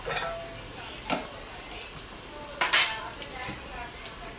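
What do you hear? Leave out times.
Metal utensils knocking and clinking against steel cooking pots, a handful of separate strikes.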